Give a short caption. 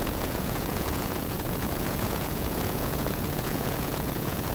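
Radio-controlled model airplane in flight, its motor and propeller running steadily just in front of the onboard microphone, with wind rushing over the mic.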